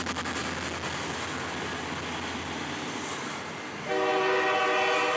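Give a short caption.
Freight train passing, its wheels clattering over the rails above a steady low rumble, while a locomotive air horn sounds three chord blasts: long, short, long.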